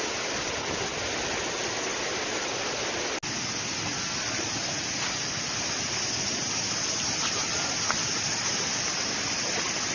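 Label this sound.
stream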